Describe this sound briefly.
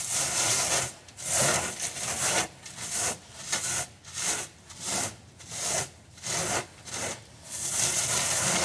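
Gloved hand rubbing dried mad-dog skullcap seed pods back and forth across a wooden-framed wire mesh screen, breaking the pods down to free the seeds.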